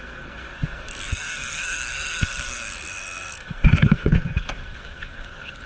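Fishing reel on a big-game rod giving a fast ratcheting buzz for about two and a half seconds while a sailfish is fought to the boat. About three and a half seconds in comes a cluster of loud knocks and thumps as the fish is grabbed at the boat's side.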